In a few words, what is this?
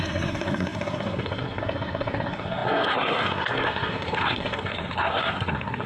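water splashing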